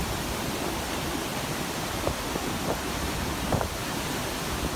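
Hurricane wind and storm-surge floodwater rushing through a street: a steady, loud rush of noise, with the wind buffeting the microphone. There are a few brief knocks in the middle.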